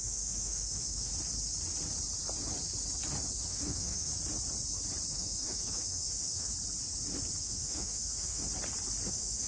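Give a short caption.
Steady, high-pitched insect chorus buzzing without a break, with faint scattered ticks underneath.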